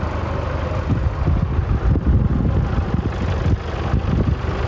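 New Holland farm tractor's diesel engine running steadily as the tractor drives across a field pulling a rear blade.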